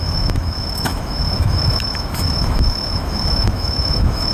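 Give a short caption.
Bell crickets (suzumushi) singing: a high, evenly pulsed trill that keeps up without a break, over a steady low rumble.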